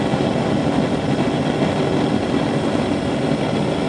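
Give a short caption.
LPG blowtorch flame burning steadily with a constant rush, heating a homemade steam boiler as it builds pressure.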